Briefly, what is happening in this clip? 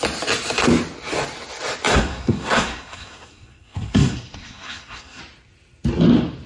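Fiberglass duct board being cut with a duct knife and handled: a run of short scraping, rustling and tearing sounds as the cut-off strip is pulled away.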